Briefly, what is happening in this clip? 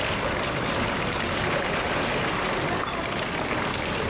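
Water splashing and rushing in a polar bear's pool as the bear swims: a steady wash of water noise with small spatters throughout.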